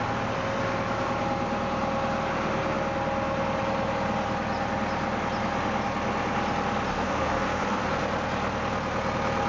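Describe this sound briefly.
Tractor diesel engine running steadily with a steady whine over it, powering a Foster D2 backhoe.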